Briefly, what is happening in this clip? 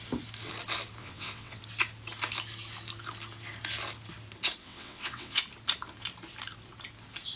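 Close-up eating of large prawns: irregular crunchy bites and chewing clicks.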